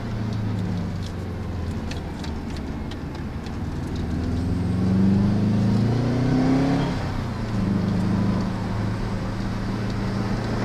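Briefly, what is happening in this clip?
The turbocharged flat-four engine of a 1998 Subaru Impreza WRX STi, heard from inside the cabin under way, over steady road noise.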